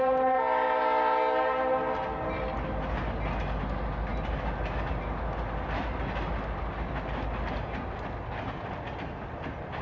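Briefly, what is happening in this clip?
Diesel freight locomotive running as it switches cars on a siding.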